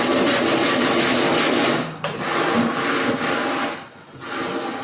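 A small hand tool rasping against old wood in quick back-and-forth strokes. The first run is fast, at about six strokes a second, and stops briefly about two seconds in. Slower strokes follow, with another short pause near the end before a quieter run.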